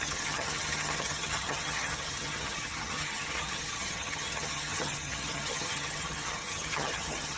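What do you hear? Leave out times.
Butter and fresh baby spinach sizzling in a frying pan.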